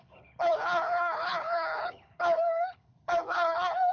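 Female rottweiler giving three loud, wavering, high-pitched howling cries, the first long and the other two shorter: a distressed dog struggling while held down for wound treatment.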